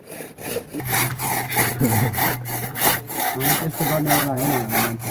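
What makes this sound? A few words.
hand saw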